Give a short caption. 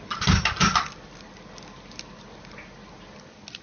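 Small scissors snipping through a cheese slice still in its plastic film, with the film crinkling.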